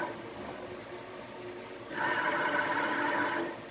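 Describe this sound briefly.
Haas TL-1 CNC lathe running with its spindle turning an AR-15 barrel for threading.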